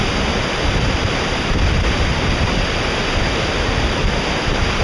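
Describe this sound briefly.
Ocean surf breaking and washing up a sandy beach: a steady roar of waves.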